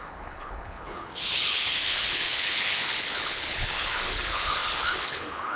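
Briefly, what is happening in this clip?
C58-class steam locomotive C58 363 blowing off steam as it moves slowly.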